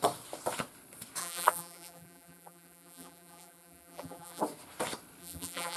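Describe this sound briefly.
Sheets of printed cardstock being handled and swapped: scattered soft paper rustles and slides.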